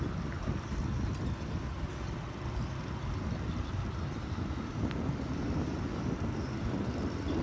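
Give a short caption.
A vehicle running steadily: a continuous low rumble of engine and road noise.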